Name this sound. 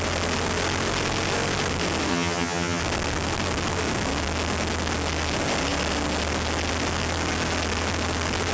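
race car engine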